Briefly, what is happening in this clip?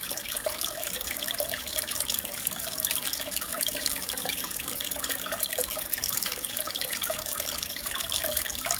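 Aquarium water trickling and splashing steadily, with many small drips and crackles.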